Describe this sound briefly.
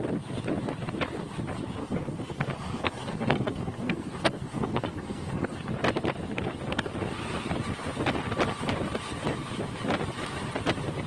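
Wind rushing over the microphone from a moving train, with the clatter of its wheels on the rail joints.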